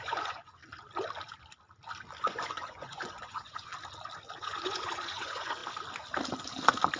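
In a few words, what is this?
water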